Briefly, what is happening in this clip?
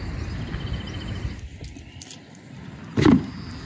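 A whole lamb carcass thudding down onto a table.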